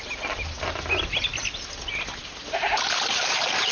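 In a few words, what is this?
bird, water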